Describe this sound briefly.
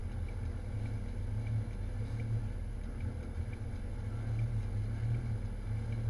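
Jeep Wrangler engine running at low revs throughout, a steady low drone that swells slightly a few times, as the Jeep idles and crawls on a rock trail with its winch line hooked up.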